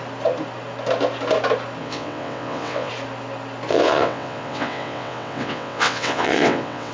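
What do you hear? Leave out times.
Kitchen handling clatter as a mixing bowl is fetched: a scattered series of knocks and clunks of cupboard and dishware.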